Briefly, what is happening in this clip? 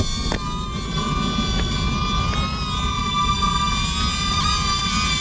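DJI Neo mini drone's propellers whining as it flies an automatic circle, a steady high buzz with several pitch lines that waver slightly, over a low rumble.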